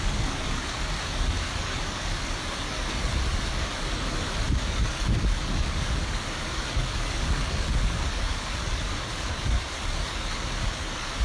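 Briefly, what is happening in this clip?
Heavy downpour: a dense, steady hiss of torrential rain, with irregular low thumps underneath.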